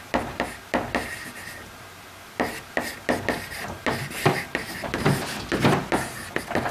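Chalk tapping and scratching on a chalkboard as words are written: a string of faint, short taps, with a pause about two seconds in and a quicker run of strokes after it.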